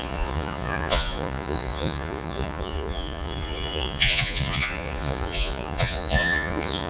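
Computer keyboard keystrokes: a single click about a second in, then a quick run of clicks in the second half as a short date is typed. Faint high chirps sound throughout in the background.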